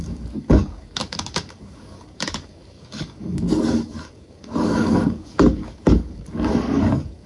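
A shrink-wrapped MacBook box being handled and turned on a desk: a string of sharp taps and knocks against the box, with short stretches of rubbing and scraping of the plastic-wrapped cardboard in between.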